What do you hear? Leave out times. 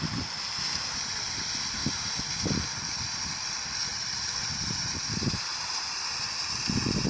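Fountain water jet splashing steadily down into its basin, a continuous even rush of water. Irregular short low rumbles come and go over it.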